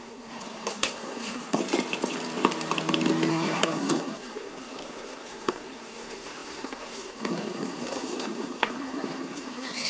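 Small clicks, taps and scratches of hands handling and pressing thin wooden strips into a wooden model car body on a tabletop, busiest in the first half, over a faint steady hum.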